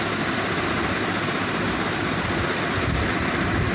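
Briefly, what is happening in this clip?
Steady background hiss with a few faint low bumps scattered through it.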